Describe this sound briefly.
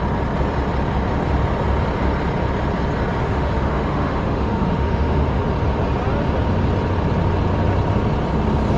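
Diesel engines of fire department water tender trucks running as the heavy tankers idle and move, a steady low rumble.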